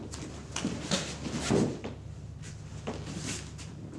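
Cloth rustles and bare-foot shuffles on foam mats as two people in karate uniforms settle back into a facing stance, a handful of short brushing sounds with one louder thump a little before halfway.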